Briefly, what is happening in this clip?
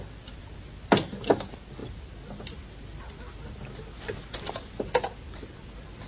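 Light, irregular knocks and clinks of a cooking pot and its handle against a wooden board as hot polenta is tipped out onto it. About a dozen scattered taps.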